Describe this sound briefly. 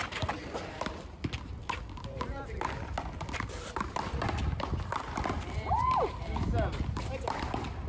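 Paddleball rally.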